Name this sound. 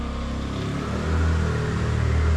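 vehicle engine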